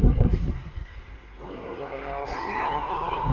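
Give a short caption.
A car engine accelerating hard under load.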